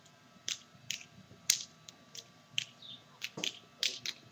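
About ten short, sharp clicks or snaps at irregular intervals, a little under a second apart, over a low steady background.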